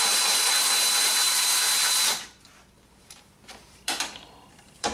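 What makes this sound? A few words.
power ratchet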